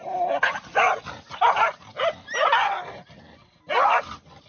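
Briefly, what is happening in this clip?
Dogs barking in repeated sharp bursts in a squabble over food.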